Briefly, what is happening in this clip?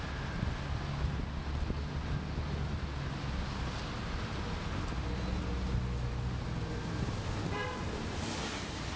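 City street traffic running by.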